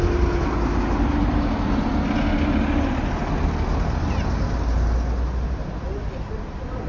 Cafova ulica, Trg Borisa Kidriča, Maribor, Slovenia - corners for one minute
one minute for this corner: Cafova ulica and Trg Borisa Kidriča